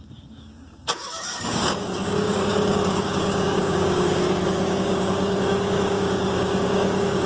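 John Deere X739 garden tractor's V-twin engine being started: the starter clicks in about a second in and cranks briefly, and the engine catches within a second. It then runs steadily at an even pitch.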